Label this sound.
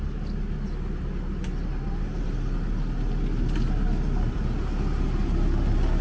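vehicle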